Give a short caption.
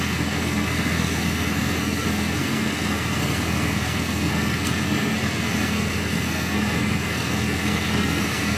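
A 2.5-ton mini excavator's small diesel engine running steadily while its boom, arm and bucket are worked hydraulically.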